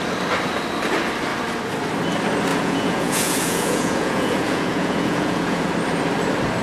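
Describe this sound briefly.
1987 Ford C-Series garbage truck's engine running steadily.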